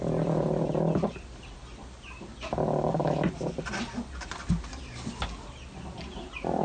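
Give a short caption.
Broody hen growling on the nest: three low, drawn-out growls.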